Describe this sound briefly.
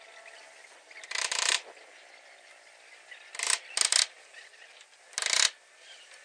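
Bamboo being worked by hand at the top of a bamboo cabin wall.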